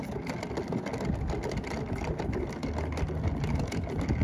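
Wheels of a rolling cooler running over wooden dock planks: a steady low rumble with many small clacks.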